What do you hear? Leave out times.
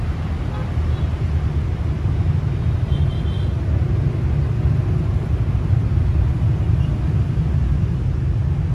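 Steady low outdoor rumble that goes on throughout.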